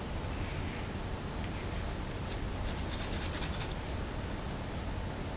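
Ink pen scratching across paper in quick short strokes, in a dense run about two and a half to three and a half seconds in.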